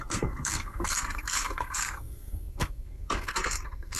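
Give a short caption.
Ratchet socket wrench clicking in irregular runs of short strokes as a nut is tightened down on a battery terminal.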